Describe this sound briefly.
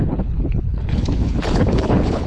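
Wind rushing over an action camera's microphone on a fast mountain-bike descent, with the tyres on a dry dirt trail and frequent rattles and knocks from the bike.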